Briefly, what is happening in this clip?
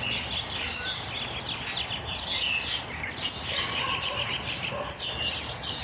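Birds chirping on and off.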